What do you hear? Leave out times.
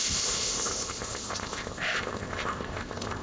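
Hot oil tempering spluttering and popping in a small stainless steel pan.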